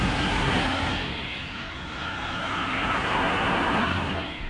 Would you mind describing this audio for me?
Sound effects > Vehicles
Car00064146CarMultiplePassing
Sound recording of cars driving on a road, with quick succession of multiple cars being heard one after the other. The recording was made on a rainy, winter day. The segment of the road the recording was made at was in an urban environment without crosswalks or streetlights. Recorded at Tampere, Hervanta. The recording was done using the Rode VideoMic.
drive, field-recording, car, automobile, vehicle, rainy